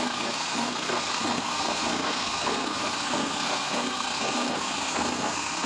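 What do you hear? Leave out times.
Scania R620's V8 diesel engine running steadily with an even pulsing.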